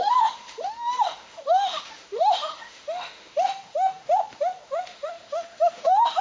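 An animal's repeated high whining cries, each rising and then falling in pitch, coming faster, about three a second, through the middle.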